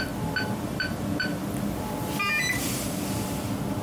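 Polymaker Polysher smoothing machine beeping faintly as it is started: four short, evenly spaced beeps about two-fifths of a second apart, then a quick chirp of stepped tones about halfway through.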